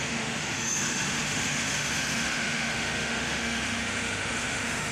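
An engine idling steadily, a constant even hum with no change in speed.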